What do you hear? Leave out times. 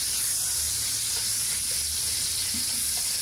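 Liquid sizzling steadily in an aluminium pot while a metal ladle stirs it.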